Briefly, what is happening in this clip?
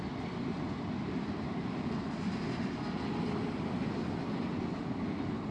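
Diesel-hauled loaded grain train passing.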